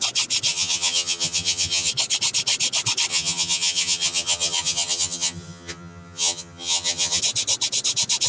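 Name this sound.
sanding stick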